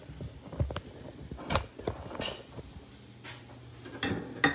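Handling noise from a camera being taken off its mount and carried by hand: scattered knocks, clicks and rubbing, with a louder clatter near the end.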